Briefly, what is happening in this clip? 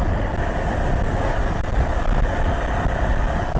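Boat engine running steadily under way, with water rushing past the hull: one loud, continuous drone.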